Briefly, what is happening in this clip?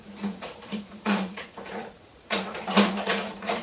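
Plastic Distress ink pad cases clicking and knocking together in irregular clusters as they are rummaged through in search of a colour.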